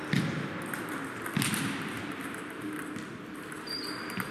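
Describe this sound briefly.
Table tennis rallies: the light ball clicks repeatedly off paddles and table, echoing in a large sports hall with other tables in play. A few duller thuds and brief high shoe squeaks on the hall floor come in among the clicks.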